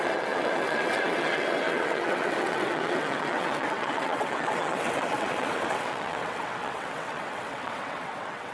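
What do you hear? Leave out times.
Steam-hauled train passing: carriage wheels clicking over the rail joints.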